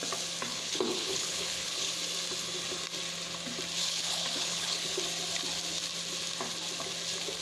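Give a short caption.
Chopped garlic, ginger and onion sizzling in hot oil in a stainless steel pot, with a spatula stirring them and knocking and scraping against the pot now and then. A steady low hum runs underneath.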